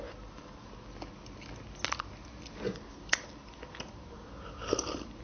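Close-miked eating sounds of a soft, iced cinnamon roll being chewed: quiet wet mouth noises with a few sharp lip smacks and clicks, and a short sip from a mug near the end.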